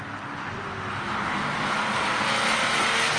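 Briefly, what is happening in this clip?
Air-cooled flat-six of a 1971 Porsche 911 with a straight-piped exhaust, driving past under load, its note rising and falling as it accelerates and lifts off.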